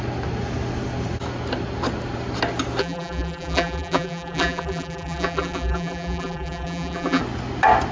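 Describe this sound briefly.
Irregular small metallic clicks and taps as a flared steel fuel-line fitting is wiggled and started into a mechanical fuel pump.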